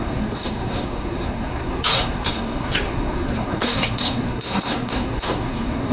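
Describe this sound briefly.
Close-miked eating of king crab.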